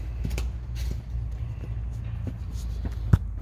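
Footsteps and shuffling while a phone camera is handled, over a steady low rumble, with scattered light clicks and one sharp click near the end.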